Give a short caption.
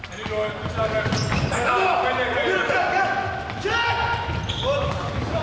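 Indoor futsal play in a large sports hall: several voices calling out across the hall, with thuds of the ball being kicked and bouncing on the wooden floor.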